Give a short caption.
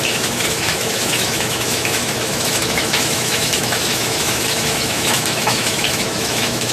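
Sliced onion, green pepper and thyme frying in hot oil in a nonstick pan: a steady sizzling hiss dotted with many small crackles and pops as the vegetables sauté.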